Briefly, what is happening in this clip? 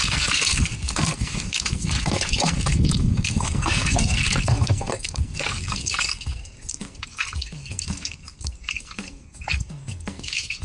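Water sloshing and trickling.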